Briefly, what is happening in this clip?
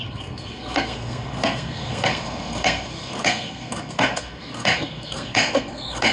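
Kitchen knife slicing bitter melon thinly on a wooden cutting board.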